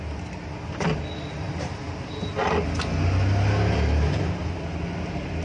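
Clicks and knocks from a mixer grinder motor and its wiring being handled on a workbench, with four sharp ones, over a steady low hum. The carbon-brush leads are being worked loose to reverse the motor's rotation.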